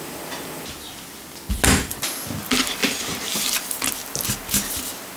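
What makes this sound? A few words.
knife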